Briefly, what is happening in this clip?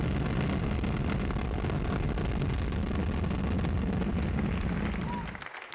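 Ariane 5 rocket lifting off.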